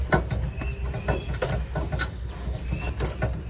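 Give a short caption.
Scattered sharp clicks and snaps of hand-tool work on the condenser, with birds chirping and cooing faintly in the background.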